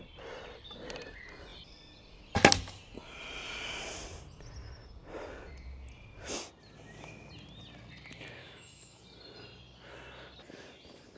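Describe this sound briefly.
Recurve bow shots.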